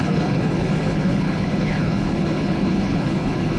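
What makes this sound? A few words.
jet engine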